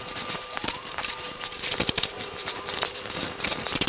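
Cloth leader being handled and pressed onto hook-and-loop tape along a quilting-frame rail: mostly very quiet, with faint scattered clicks and rustles, then near the end a quick run of sharp crackles.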